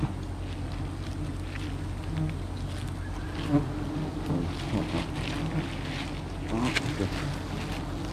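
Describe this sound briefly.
A swarm of wild honeybees buzzing around a freshly cut honeycomb.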